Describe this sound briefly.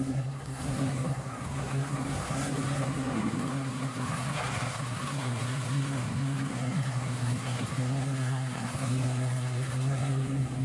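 A custom Chevy II Nova's engine running at a steady idle.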